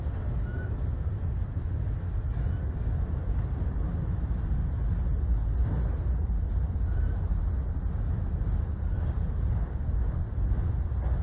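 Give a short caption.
Freight train of autorack cars rolling past close by: a steady low rumble of steel wheels on rail, with a few faint, short squeals.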